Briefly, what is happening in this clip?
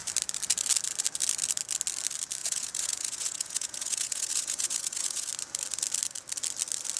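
Noisy Niagara ground fountain firework burning, throwing sparks with dense, continuous crackling that swells and eases several times.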